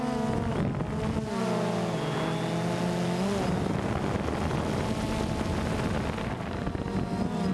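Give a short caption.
DJI Phantom 2 quadcopter's four electric motors and propellers running in flight, a steady multi-toned buzz heard from the onboard camera.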